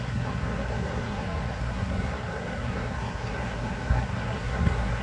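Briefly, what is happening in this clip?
Steady low background hum of a running motor, unchanging throughout.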